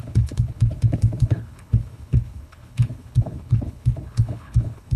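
Ink dauber dabbed up and down on cardstock over a craft mat, a rapid run of soft taps about four a second with a short pause near the middle, as ink is pounced onto the paper.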